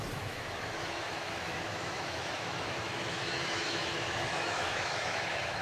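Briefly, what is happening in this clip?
ATR 72-600 turboprop airliner running at close range, a loud, steady drone of its engines and propellers with a constant hum in it.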